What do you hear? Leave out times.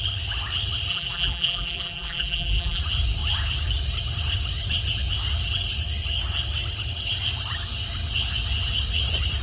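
Night chorus of crickets and other insects.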